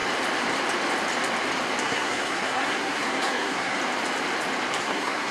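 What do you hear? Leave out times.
Steady rain falling: a dense, even hiss of drops with a few faint ticks of single drops here and there.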